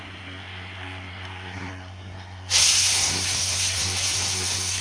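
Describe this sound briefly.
Stationary steam-hauled passenger train with a steady low hum underneath.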